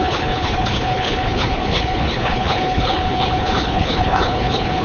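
Computer mouse scroll wheel clicking through its notches in quick light ticks, about six a second, as a long list is scrolled, over a faint steady whine.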